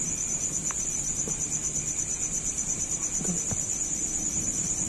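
Crickets chirring steadily at night: a continuous high-pitched trill with a fine, rapid pulse.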